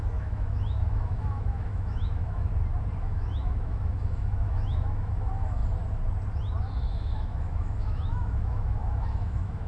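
Eurasian blackcap fledgling calling: a short, high note that sweeps upward, repeated about once a second, while it waits to be fed. Under it runs a steady low rumble.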